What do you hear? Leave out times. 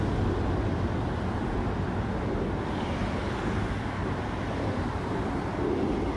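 Steady road traffic on the concrete highway bridge overhead, a continuous low rumble of tyres and engines.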